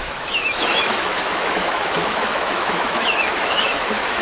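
Flowing river water, a steady rushing hiss that swells about a second in, with a few short bird chirps over it.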